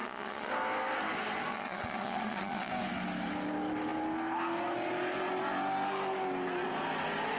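Several pro stock race cars' V8 engines running hard in a close pack, their pitches rising and falling against each other as the cars accelerate and lift around the oval.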